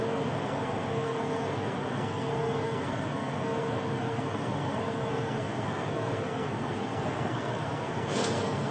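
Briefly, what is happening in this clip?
John Deere S680 combine running with its Geringhoff Harvest Star 660 grain header engaged.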